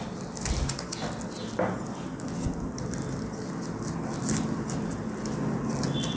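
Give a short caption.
Twisted rope strands rustling and scratching as they are tucked and pulled tight by hand, splicing two ropes together: faint, irregular small clicks and rubs.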